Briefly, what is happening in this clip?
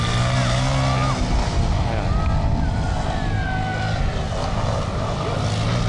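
Off-road motorcycle engine revving.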